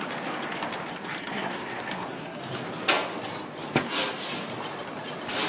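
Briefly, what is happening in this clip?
Small antique stationary gas engine with twin flywheels running, its loud exhaust beats coming at uneven intervals over a steady machinery din.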